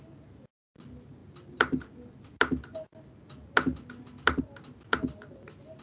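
Clicking on a computer: a series of sharp clicks at irregular intervals, roughly one a second, over faint background hiss.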